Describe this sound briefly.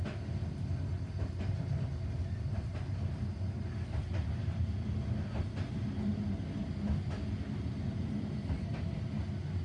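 Inside a Toyama Chihō Railway city tram on the move: the low rumble of wheels and running gear, under a steady hum.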